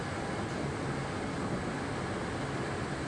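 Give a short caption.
A Tokyo Metro 03 series chopper-controlled train running, heard inside the passenger car: a steady, loud rumble of wheels and track.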